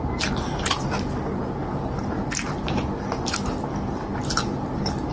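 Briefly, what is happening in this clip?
Close-up mouth sounds of eating cassava fufu with slimy okra soup by hand: wet chewing with irregular sharp lip-smacks and clicks, over a steady low hum.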